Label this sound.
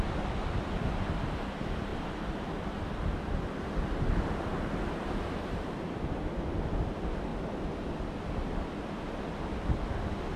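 ocean surf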